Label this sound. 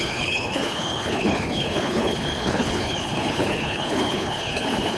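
freight train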